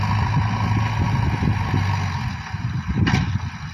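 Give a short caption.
JCB 3DX backhoe loader's diesel engine running as the machine works.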